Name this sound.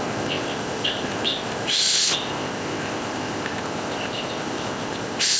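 Bewick's wren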